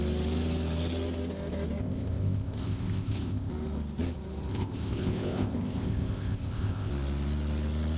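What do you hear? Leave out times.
Stock car engine running hard in a race, heard from inside the cockpit: its pitch rises and falls over and over with the throttle, with a few short dips.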